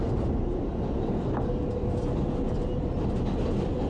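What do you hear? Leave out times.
New York City 7 subway train running between stations, heard from inside the car: a steady rumble with scattered clicks of the wheels over the rail joints and a faint steady whine.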